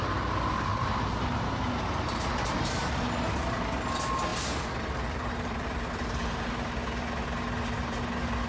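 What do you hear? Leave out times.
Scania lorry's diesel engine running as the truck pulls away and drives past at low speed with a loaded curtainsider trailer, a steady low rumble throughout.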